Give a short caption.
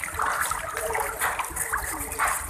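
A shoal of tilapia feeding at the water's surface: a continuous patter of small splashes and pops as many fish break the surface.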